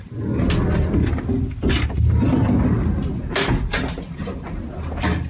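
Low rumbling footfalls and knocks inside a parked commuter train car, with three sharp knocks about a second and a half apart.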